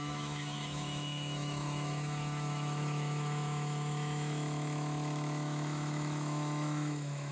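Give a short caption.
Small handheld power tool running steadily as it cuts a truck's plastic lower front valance along a taped line.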